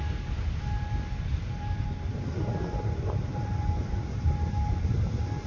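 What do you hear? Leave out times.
Approaching diesel locomotive hauling a passenger train, its low engine rumble growing louder.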